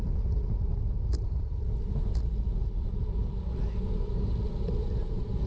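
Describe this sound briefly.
Wind rushing over a bicycle-mounted action camera's microphone at racing speed, about 25 mph, with steady road rumble underneath and scattered sharp clicks.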